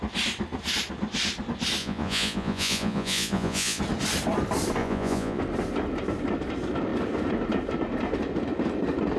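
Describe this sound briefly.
Steam locomotive working hard with a train.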